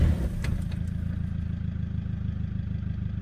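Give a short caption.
Toyota Hilux engine working under load on a steep, rutted off-road climb, its revs rising and falling.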